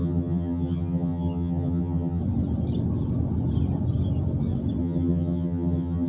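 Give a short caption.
Small birds chirping faintly and intermittently over a steady low rumble of outdoor background noise.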